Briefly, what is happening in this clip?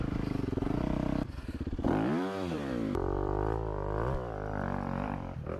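Four-stroke single-cylinder Yamaha WR enduro motorcycle engine revving up and down over and over as it is ridden along a rough dirt trail.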